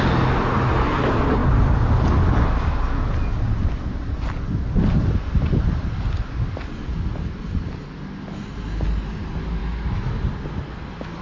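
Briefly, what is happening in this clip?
Road traffic on a town street.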